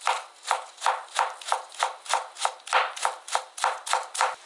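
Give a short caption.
Tap water running over green onions being rinsed.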